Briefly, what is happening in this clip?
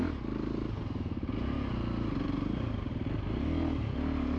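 GasGas EC350F four-stroke single-cylinder enduro motorcycle engine under load, its revs rising and falling with the throttle as it is ridden over a dirt track.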